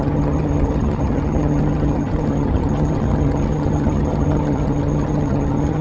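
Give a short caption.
Scania K360IB bus's DC13 inline-six diesel engine running steadily.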